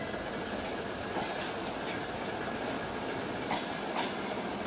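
ER2-series electric multiple unit rolling in along the platform: a steady rumble of wheels on rail, with a few faint ticks and then two sharp clacks about half a second apart near the end as the wheels run over a rail joint.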